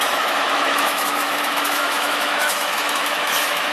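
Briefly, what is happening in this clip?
PKP ET22 electric freight locomotive hauling a train of open coal wagons past at low speed, just after starting off: a continuous running noise of motors, wheels and rattling wagons, with a steady drone held at one pitch.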